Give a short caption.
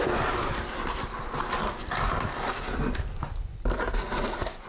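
Plastic packing wrap crinkling and rustling as it is lifted out of a cardboard box, with cardboard lid handling and a few sharp knocks.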